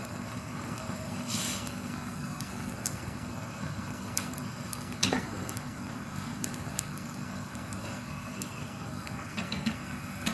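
Egg and butter sizzling faintly in a frying pan on low heat, with scattered small crackles and pops. There is a brief hiss about one and a half seconds in and a soft tap about halfway through.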